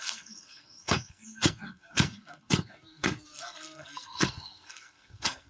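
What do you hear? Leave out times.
Heavy chopping knife striking down through a pile of fresh leaves onto a wooden chopping block.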